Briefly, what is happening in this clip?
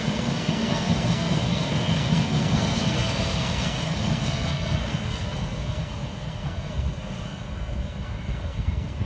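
Wagons of a container freight train rolling past on steel rails.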